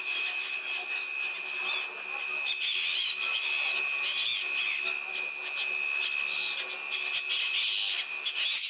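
Black-headed gulls calling in repeated short squealing bursts, thickest about two and a half to four and a half seconds in and again near the end, over a steady mechanical hum with a constant high whine.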